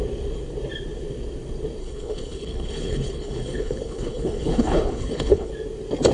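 Car engine and cabin rumble picked up by a dashcam microphone, steady and low, with a few short knocks late on and one louder thump just before the end.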